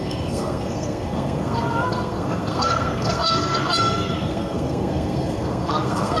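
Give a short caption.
Birds calling.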